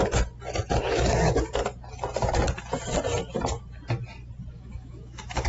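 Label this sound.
scissors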